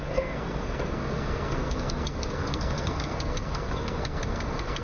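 Steady rumble of a commercial kitchen's extraction, with a run of small, quick clicks and crackles from about two seconds in.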